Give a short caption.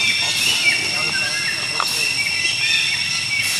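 Outdoor ambience: a steady high-pitched insect whine.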